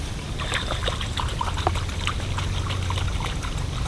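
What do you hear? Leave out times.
Shallow running water in a rice-field drainage channel trickling and splashing.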